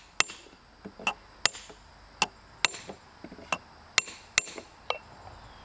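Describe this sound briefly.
Hammer striking the top of a steel rod set in a bolt hole through a pressure-treated 6x6 sill plate.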